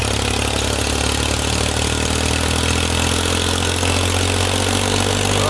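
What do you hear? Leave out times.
Two Mahindra tractors' diesel engines, a 575 and a 265 DI, labouring under heavy load as they pull against each other in a tug-of-war, running steadily with a slowly wavering pitch.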